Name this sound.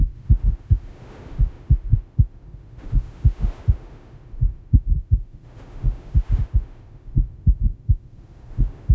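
heartbeat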